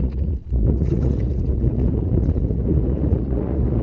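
Wind buffeting the camera microphone, a steady low rumble with a brief lull about half a second in.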